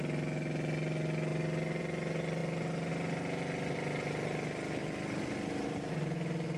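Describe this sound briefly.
1979 Pontiac Trans Am's 403 V8 with Flowtech and Magnaflow exhaust, heard from inside the cabin while driving.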